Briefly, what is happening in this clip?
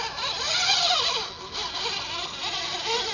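Electric motor and gears of a scale RC crawler whining as it crawls over rock, the pitch rising and falling with the throttle and cutting out briefly several times when it stops.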